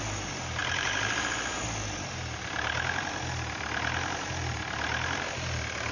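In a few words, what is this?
diesel engine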